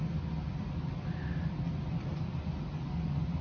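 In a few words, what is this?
drill pen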